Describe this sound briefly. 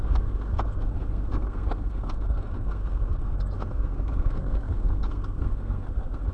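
Four-wheel drive driving along a rough sandy desert track, heard from inside the cab: a steady low drone of engine and tyres with frequent knocks and rattles as the vehicle bounces over the ruts.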